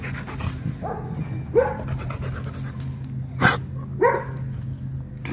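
Rottweiler panting, with a few short whining calls and a sharp knock about three and a half seconds in.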